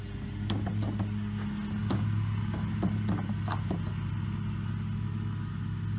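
A wooden crate is pried open with a small crowbar: a run of short creaks and knocks as the bar works under the lid, mostly in the first half. Under it is a steady low engine hum, like a vehicle idling.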